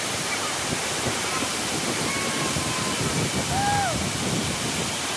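Dunn's River Falls' cascading waterfall rushing steadily, with a few faint distant voices calling over it.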